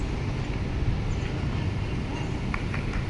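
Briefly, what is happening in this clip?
Steady low outdoor rumble across the pitch.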